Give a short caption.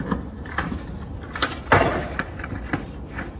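Skateboard on concrete paving during flat-ground tricks: repeated sharp clacks of the tail popping and the board landing, with wheels rolling between them.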